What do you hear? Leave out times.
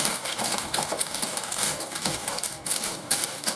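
Metal spoon scraping and tapping against a stiff, crumbly cake batter and the paper-lined tin as the batter is pressed and spread level.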